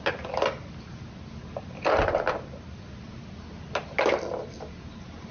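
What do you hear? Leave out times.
Hard plastic baby toys knocking and clattering as a baby grabs and pushes them on a rug: a few scattered clacks.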